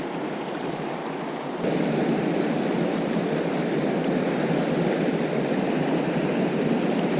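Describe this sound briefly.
Fast mountain river rushing steadily over rocks in riffles and white water.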